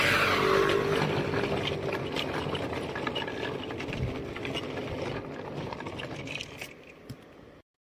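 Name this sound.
passing vehicle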